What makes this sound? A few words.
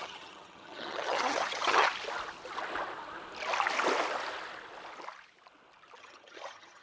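lake waves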